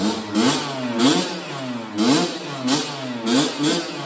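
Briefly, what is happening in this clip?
Freshly rebuilt 2005 Kawasaki KX85 two-stroke single-cylinder engine idling steadily.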